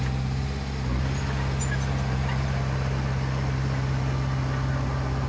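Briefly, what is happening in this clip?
Bulldozer's diesel engine running steadily while pushing fill.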